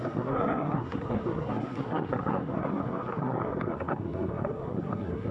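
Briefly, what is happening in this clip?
Motorcycle engine running steadily while riding, mixed with wind rushing over the microphone.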